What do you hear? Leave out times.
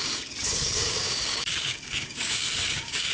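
Turning tool cutting into a block of wood spinning on a lathe: a steady hissing scrape with rattly chatter, broken by many brief gaps.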